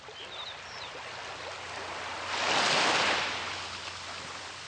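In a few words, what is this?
ocean waves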